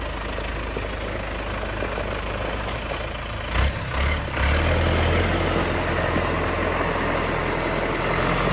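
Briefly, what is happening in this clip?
John Deere 5525 tractor's diesel engine running as the tractor drives across gravel.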